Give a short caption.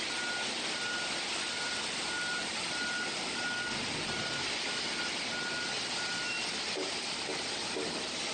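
Concrete mixer truck running during a pour, a steady rushing noise.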